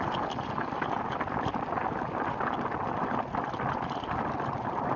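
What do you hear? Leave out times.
Mountain bike rolling over a dirt trail.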